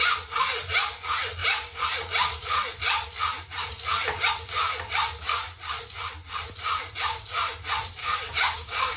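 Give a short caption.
Hand hacksaw cutting a brass strip clamped in a bench vise, in quick, even back-and-forth strokes.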